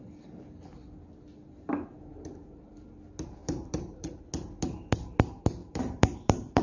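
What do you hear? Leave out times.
Hammer striking a small flat metal strip on the anvil of a bench vise.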